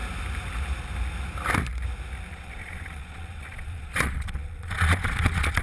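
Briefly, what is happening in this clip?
Wind buffeting the wing-mounted action camera's microphone as the RC plane flies low.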